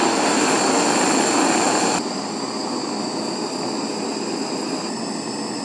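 Butane gas torch flame hissing steadily as it heats a brass branding-iron head, cutting off abruptly about two seconds in and leaving a fainter steady hiss.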